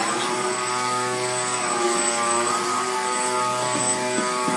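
Electric motor and 7x4 slowfly propeller of an indoor depron Yak 54 RC plane hovering nose-up, a steady buzzing hum whose pitch dips and rises a little as the throttle is worked.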